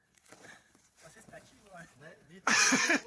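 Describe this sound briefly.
Footsteps crunching through snow, picked up close to the boots, in an uneven run of steps.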